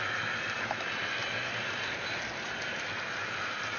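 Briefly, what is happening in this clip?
HO scale model train running on its track: a steady rattling hiss of wheels on rails with fine, rapid clicks.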